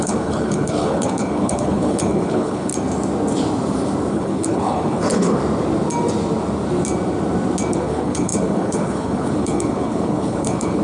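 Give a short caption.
Long pointed acrylic nails tapping and scratching on a textured handrail: irregular sharp clicks over the steady background hum of a shopping centre.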